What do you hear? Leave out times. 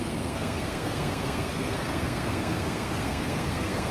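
Steady rush of water from a rocky mountain river and waterfall.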